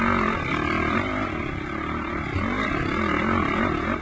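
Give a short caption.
Honda TRX450R quad's single-cylinder four-stroke engine revving hard under racing load, its pitch climbing and dropping again and again as the rider works the throttle and gears. A steady low rumble of wind runs underneath.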